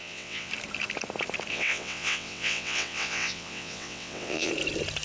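Light water splashing and sloshing, with many scattered small clicks.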